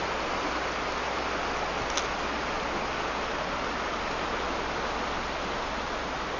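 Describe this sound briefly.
Shallow rocky river running over stones.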